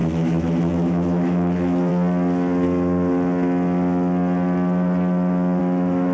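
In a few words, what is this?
propeller aircraft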